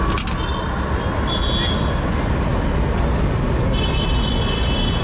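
Steady street traffic rumble, with a sharp click about half a second in and high-pitched squeals: a brief one about one and a half seconds in and a longer one from about four seconds in.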